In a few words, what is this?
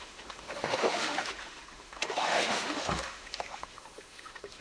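water splashing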